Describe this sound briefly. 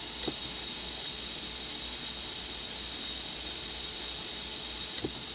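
Small Faulhaber geared DC motor running steadily under Arduino control, heard as a faint, high, hiss-like whine over a low hum.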